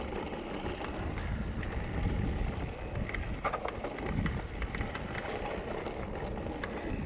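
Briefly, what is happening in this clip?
Mountain bike riding over a dirt singletrack: tyres rolling on dirt and the bike rattling over bumps, with a low rumble of wind on the microphone.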